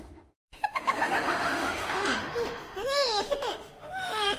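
A person laughing in repeated bursts that rise and fall in pitch, after a brief drop-out to silence about half a second in.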